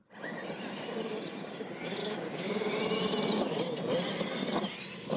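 Two radio-controlled monster trucks launching off the start line about two-thirds of half a second in and racing, their electric motors whining and tyres churning dirt, with a couple of sharp knocks near the end.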